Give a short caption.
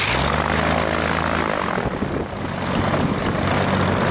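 Chevrolet car engine on a propeller test stand firing up and catching.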